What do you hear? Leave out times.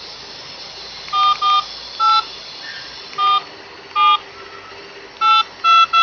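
Mobile phone keypad tones: ten short touch-tone beeps as a ten-digit phone number is keyed in, unevenly spaced, the last three coming quickly together.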